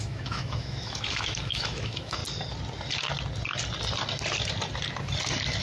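RC amphibious monster truck driving over wet river pebbles, its tyres crunching and clattering irregularly on the stones, over a steady low hum.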